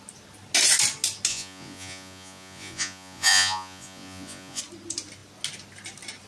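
A metal spoon clicking and scraping against a ceramic bowl and baking dish as a butter mixture is spooned out: a quick cluster of clicks about half a second in, a sharper single click near the middle, and light ticks in between, all faint.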